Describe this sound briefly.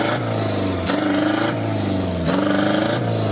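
Off-road 4x4 engines revving in mud, pitch rising and falling.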